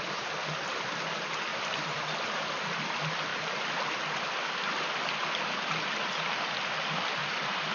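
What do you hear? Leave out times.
Hill river water rushing, a steady loud rush.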